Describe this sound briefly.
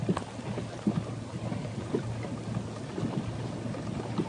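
Water slapping and knocking irregularly against the hull of a Hobie Adventure Island kayak trimaran under sail, over a low steady hum and a little wind on the microphone.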